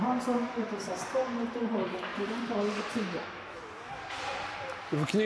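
Indistinct talking, with a quieter stretch around three and a half seconds in and a louder voice starting near the end.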